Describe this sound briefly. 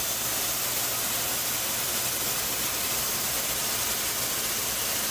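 BCF yarn spinning line running: godet rolls spinning yarn at speed, with a steady loud hiss over a constant low hum.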